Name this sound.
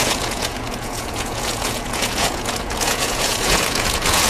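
packaging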